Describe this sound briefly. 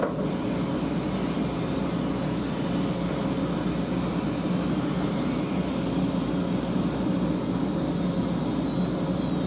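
Excavator's diesel engine running steadily, heard from inside the cab, with a faint high whine wavering in pitch over it.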